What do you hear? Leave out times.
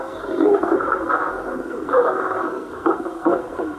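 Skateboard wheels rolling on asphalt with repeated sharp clacks of the board, played back from a VHS tape through a TV speaker so it sounds thin and boxy. Indistinct voices are mixed in.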